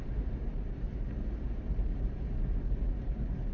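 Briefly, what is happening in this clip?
Steady low rumble of a car driving at road speed: tyre, road and engine noise.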